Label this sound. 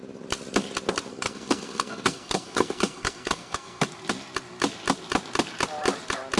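paintball gun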